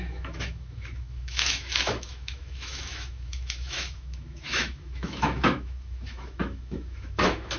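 Motorcycle pushed forward and stopped hard on the front brake again and again, the front fork diving: about ten knocks and clunks at uneven intervals over a steady low hum. This pumping of the fork is meant to force old oil and dirt out past the fork seals after cleaning them with a Seal Mate tool.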